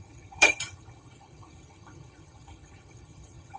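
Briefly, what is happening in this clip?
Metal skimmer ladle clinking and knocking against a metal kadai of frying oil: about half a dozen sharp clinks spread out.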